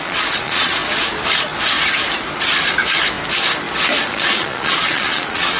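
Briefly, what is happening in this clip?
Metal spatula chopping and scraping boiled-egg and cabbage filling on a hot flat griddle: fast, repeated clanking strikes of metal on metal over a steady frying sizzle.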